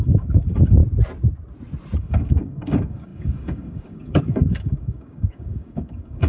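Wind buffeting the microphone aboard a sailboat on choppy lake water, as a gusty low rumble, with scattered sharp knocks and slaps from the boat and the water against it.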